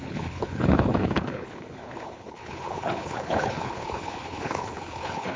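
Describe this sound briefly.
JCB 3DX backhoe loader's diesel engine running steadily under varying load while the backhoe arm digs mud from a shallow pond, with a few sharp metallic clanks from the bucket and arm.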